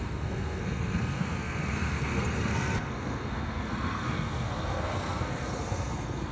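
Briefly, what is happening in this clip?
Steady road traffic noise.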